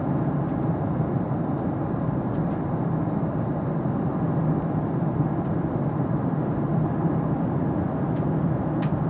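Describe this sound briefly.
Steady rushing cabin noise of a Boeing 777 airliner in cruise, the mix of airflow and engine noise heard inside the cabin, with a few faint ticks.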